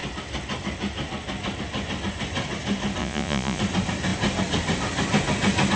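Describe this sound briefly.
LMS Jubilee Class 4-6-0 steam locomotive 45596 Bahamas, a three-cylinder engine, working slowly up the line with its exhaust chuffing and hissing.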